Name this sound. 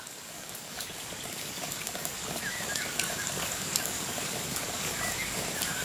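rain ambience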